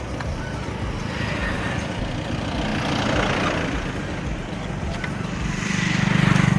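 Traffic noise swells up and fades away twice, as vehicles pass on the road. A low engine hum rises with the second pass near the end.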